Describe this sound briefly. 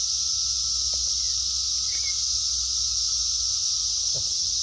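Chorus of Brood X periodical (17-year) cicadas: a steady, high-pitched drone with a fainter, lower steady buzz beneath it.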